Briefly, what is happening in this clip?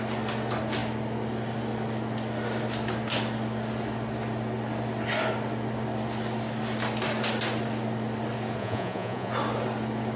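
A man straining to bend a steel bar by hand: scattered light clicks and taps.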